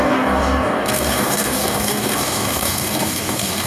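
Liquid poured from a Jobo film-processing tank into a plastic bucket: a steady splashing pour that starts suddenly about a second in, after a low hum.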